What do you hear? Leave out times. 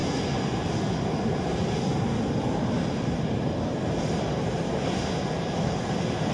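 Loud, continuous jet engine noise from F-16 fighters taking off and climbing away.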